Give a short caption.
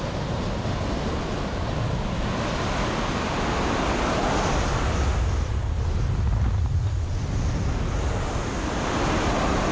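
Wind buffeting the microphone: a loud, steady rushing noise, heaviest in the low end, that swells and eases a few times.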